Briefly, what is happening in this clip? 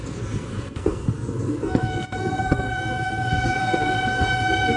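Passenger train running at speed, heard from an open coach door: a steady rumble of wheels on rail.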